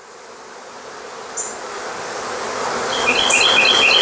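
A crowd of honeybees buzzing around the entrance of a nuc box as they are smoked back inside, the buzz growing steadily louder. A few quick high chirps sound in the second half.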